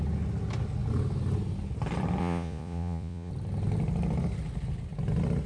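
Custom cruiser motorcycle engine running low and loud as the bike rides slowly past, with a brief louder rush of noise a little over one and a half seconds in.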